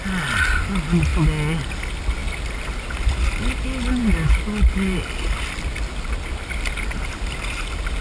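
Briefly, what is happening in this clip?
Water splashing and rushing along the bow of a paddled kayak as it moves through choppy water, with a low steady rumble underneath.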